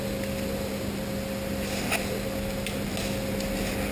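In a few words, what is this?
hair clipper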